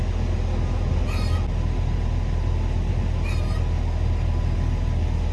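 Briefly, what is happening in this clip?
Excavator engine running steadily while it lowers a log hung on a chain from its bucket, with three short squeaks along the way.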